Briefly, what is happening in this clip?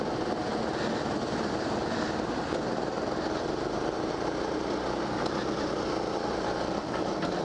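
Go-kart engine running at racing speed, heard from the driver's seat as a steady drone that hardly changes in level.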